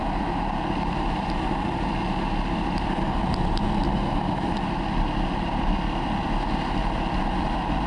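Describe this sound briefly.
Off-road motorcycle engine running steadily while riding, heard from the rider's head-mounted camera, with a constant rushing noise mixed in.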